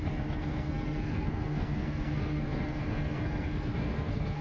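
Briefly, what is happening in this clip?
Fishing boat's engine running under way with a steady note, with wind buffeting the microphone.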